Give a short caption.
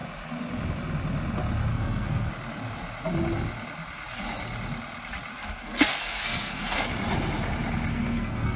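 JCB 3DX backhoe loader's diesel engine running steadily as the backhoe arm digs and lifts a bucket of mud.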